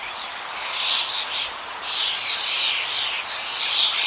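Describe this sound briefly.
Birds chirping: a dense, continuous stream of short, high calls over a steady background hiss.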